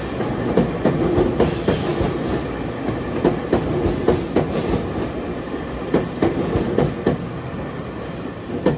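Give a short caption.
An electric commuter train running past over a level crossing and points, its wheels clacking over the rail joints in a dense, irregular rhythm.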